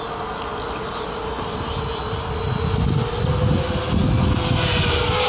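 SK450 quadcopter's four motors and propellers buzzing faintly at a distance, getting louder and wavering in pitch near the end as it flies closer. Low gusts of wind rumble on the microphone.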